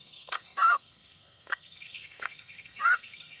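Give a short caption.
Green junglefowl hen calling: a few scattered single clucks.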